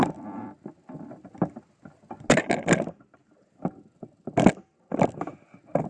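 Handling noise from the camera being zoomed and moved: a few irregular knocks and rustles, with a cluster about halfway through and two more near the end.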